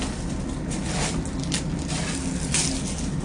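Small items and plastic packaging being handled, with a few short rustles and soft clicks, over a steady low background hum.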